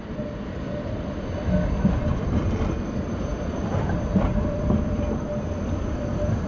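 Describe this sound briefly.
A tram running on curved street track close by: rumbling wheels and running gear, sharp clicks of the wheels over rail joints, and a thin steady squeal of the wheels on the curve.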